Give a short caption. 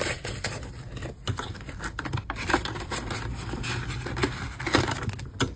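Paper banknotes rustling and crinkling as they are handled and slipped into clear plastic envelopes in a ring binder, with pages being turned. It makes irregular soft crackles and ticks.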